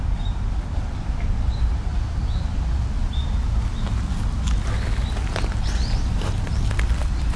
pond, Ryōan-ji garden, Kyoto - kaki
gardens sonority
wind in trees, birds, steps, gravel path